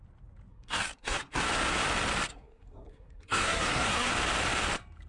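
Cordless impact wrench hammering on engine bolts. It gives a few short bursts, then two longer runs, as it undoes the bolts holding the coolant connecting pipe.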